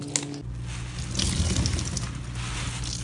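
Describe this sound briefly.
Soapy dish sponges coated in washing powder being squeezed and scrubbed wet in a stainless steel sink: repeated crackling, squishing squeezes.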